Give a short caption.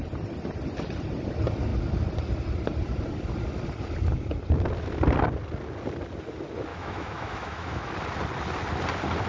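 Steady low rumble of road and wind noise from a car driving along a highway, broken by scattered sharp cracks of Diwali firecrackers.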